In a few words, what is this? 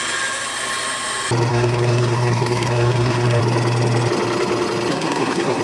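power tools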